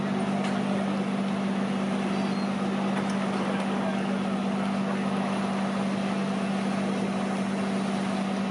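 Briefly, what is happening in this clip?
Engines running steadily with a low hum, typical of fire apparatus on scene, under voices.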